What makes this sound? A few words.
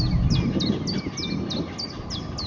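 bird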